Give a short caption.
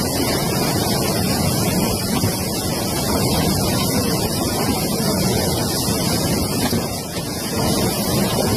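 Rotary yogurt cup filling and sealing machine running: a steady hiss over a low mechanical rumble, with no distinct strokes standing out.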